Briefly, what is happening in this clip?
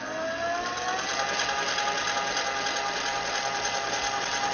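Electric stand mixer running, beating flour into a cake batter.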